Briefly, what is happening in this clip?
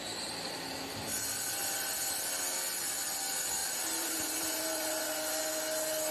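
Steady, harsh rasping noise like a tool sawing or grinding.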